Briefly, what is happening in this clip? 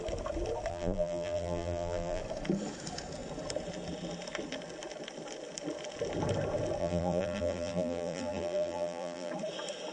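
Underwater sound from a scuba dive, heard through the camera housing.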